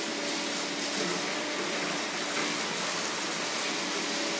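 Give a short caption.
City street traffic over a steady mechanical hum whose constant drone does not change.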